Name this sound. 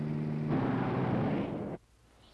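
rifle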